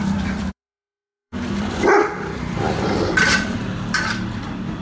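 A Rottweiler barks once, a single short loud bark about two seconds in, followed by a couple of fainter, sharper clicks or yips.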